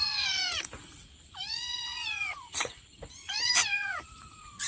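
Young tabby kitten meowing: three loud, high-pitched meows, each falling in pitch at the end, then a fainter drawn-out one near the end.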